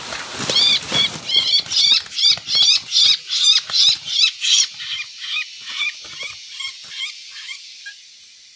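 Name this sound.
bird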